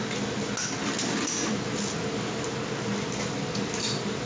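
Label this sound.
hand tools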